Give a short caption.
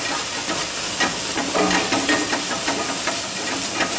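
Turkey bacon sizzling in a cast-iron skillet as it cooks until its fat is rendered out. A slotted spatula stirs and turns the pieces, scraping and clicking against the pan.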